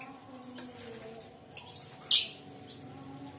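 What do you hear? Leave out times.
Lovebirds calling in an aviary.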